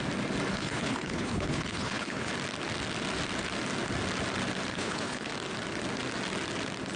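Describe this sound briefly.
Steady typhoon rain falling on a city street, with a low rumble of traffic underneath.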